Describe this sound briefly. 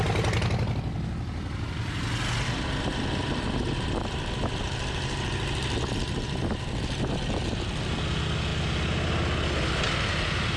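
Cruiser motorcycle engines running steadily on the road, a low rumble with wind noise on the microphone.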